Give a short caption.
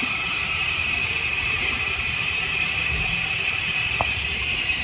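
Small electric spindle-cooling pump running faintly: a steady low hum under a hiss as it pulls antifreeze up through the cooling lines, still priming with air in them.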